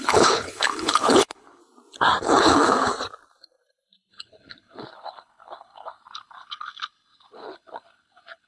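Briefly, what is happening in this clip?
A person chewing and crunching food close to the microphone.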